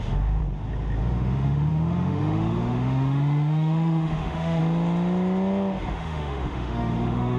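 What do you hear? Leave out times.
2003 Porsche 996 Carrera's flat-six exhaust through 'Gundo-hack' modified mufflers, accelerating through three gears.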